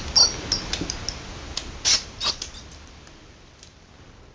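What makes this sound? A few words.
mouse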